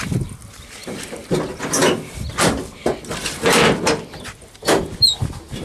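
Knocks, scrapes and creaks of an old AP-4045 loader's rusty steel cab as someone climbs in through the door: about half a dozen separate bangs, with a short high squeak about four and a half seconds in.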